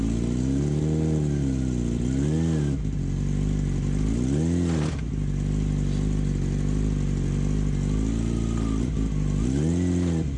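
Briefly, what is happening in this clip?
2005 Yamaha R6's inline-four engine idling and revved in about five short throttle blips, each rising and falling in pitch.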